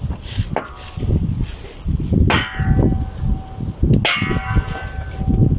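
Four sharp knocks, spaced about one and a half to two seconds apart, each leaving a short ringing tone, as hard objects strike while a stone headstone is set in place. Wind rumbles on the microphone throughout.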